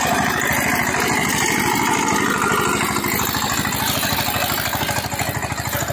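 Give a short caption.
Single-cylinder diesel engine of a Massey Ferguson 5118 compact tractor running steadily under load as it works the soil.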